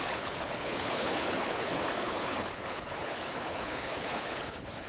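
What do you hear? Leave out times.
Ocean surf breaking on a beach: a continuous rushing wash of waves that swells and eases.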